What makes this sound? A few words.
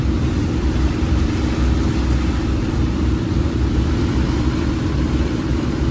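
boat engine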